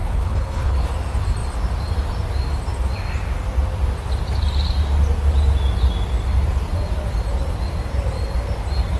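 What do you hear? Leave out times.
Woodland ambience: a low rumble of wind on the microphone, with small birds giving thin, high chirps in quick repeated runs.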